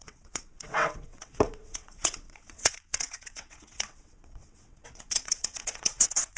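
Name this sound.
plastic film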